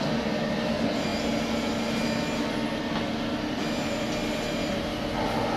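Roland LEC-330 UV printer-cutter running as it processes a test print: a steady hum of fans and motors. A sharp click comes just after the start, and brief faint high whines come twice.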